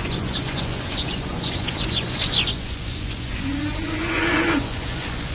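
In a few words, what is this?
bird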